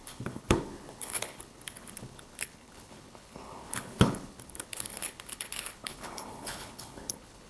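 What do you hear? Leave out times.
Scattered clicks, taps and scrapes of a small hand tool working shards of the broken back glass off an iPhone 13.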